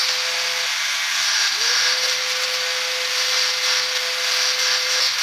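Small bench-top circular saw whining steadily while its blade cuts through a plastic sheet, with a steady hiss from the cut; the motor's tone falters about half a second in and rises back about one and a half seconds in.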